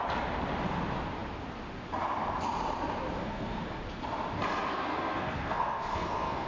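A few sharp knocks and thuds ringing in an enclosed racquetball court, over a steady background noise.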